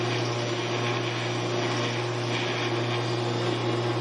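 Homemade 12-inch jointer with a Shelix spiral carbide cutter head running at idle speed: a steady, loud hum with a hiss over it. The owner takes the head to be out of balance.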